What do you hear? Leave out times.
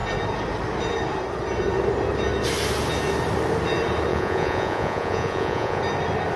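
Church bells ringing together in a continuous, dense clangour over steady street noise.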